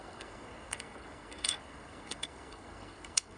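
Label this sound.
multitool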